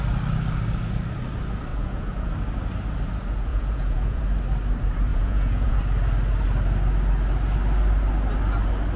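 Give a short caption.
Street traffic: cars, a van and motorbikes passing close by with engine and tyre noise, mixed with passersby talking.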